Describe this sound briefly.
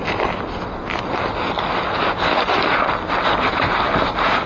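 Close handling noise from an action camera and its mount being adjusted and turned by hand.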